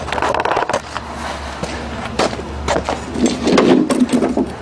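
Clatter and knocks of a push lawnmower being handled and rolled on hard ground, with a louder run of knocks about three and a half seconds in.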